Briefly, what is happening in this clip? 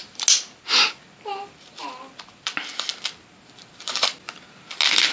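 Foam wrapping sheet and plastic film rustling and crinkling as a parcel is unwrapped by hand.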